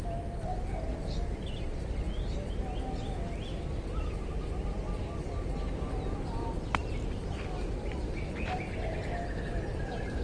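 Birds chirping and calling, including runs of quickly repeated notes, over a steady low outdoor rumble. A single sharp click about six and a half seconds in.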